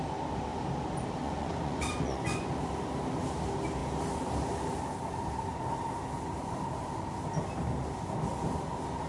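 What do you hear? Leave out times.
Siemens C651 metro train running along the track between stations: steady wheel-on-rail running noise with a steady high tone over it, and a few light clicks.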